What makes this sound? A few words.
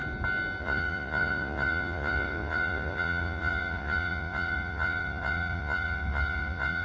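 crossing bell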